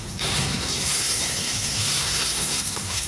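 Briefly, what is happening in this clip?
Hot grilled ribeye sizzling as it is lifted off the grill grate and set on a metal sheet tray, a soft high hiss with a few light clicks of metal.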